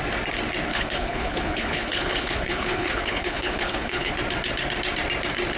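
Rapid, irregular light clicks and taps of a marker knocking against the inside of a glass bottle as it is stirred in water to dye it.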